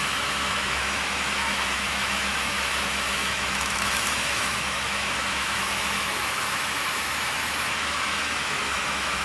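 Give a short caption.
Steady low hum with a hiss from machinery.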